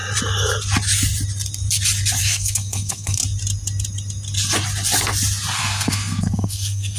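Pages of a paper comic book being handled and turned by hand: rustling paper, with a cluster of sharp snaps and flaps about one and a half to two and a half seconds in, over a steady low hum.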